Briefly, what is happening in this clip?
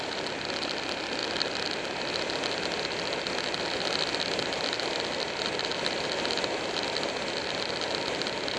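Buell 1125R's V-twin engine running steadily at road speed, with wind rushing over the microphone.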